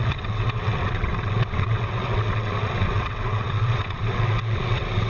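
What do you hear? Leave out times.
Race car engine running hard and loud at a steady drone as the car laps an asphalt oval track.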